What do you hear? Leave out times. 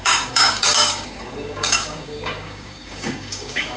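A metal spoon clinking against the karahi as ghee is spooned into the oil.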